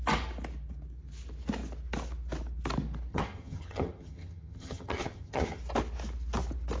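A deck of message cards being shuffled and handled: a run of sharp, irregular card taps and slaps, over a low steady hum.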